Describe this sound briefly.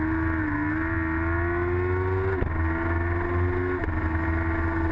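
Racing sidecar's motorcycle engine running hard at speed, its note climbing steadily and dropping sharply at each gear change, several times over.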